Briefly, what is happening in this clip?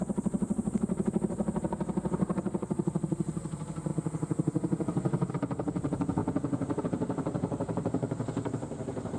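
CH-47 Chinook tandem-rotor helicopter flying overhead.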